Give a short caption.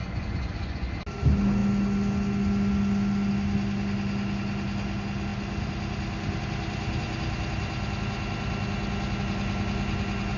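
A refuse truck's engine and hydraulic bin lift running as the lift arms are lowered and raised, with a few clanks and short squeaks from the lift.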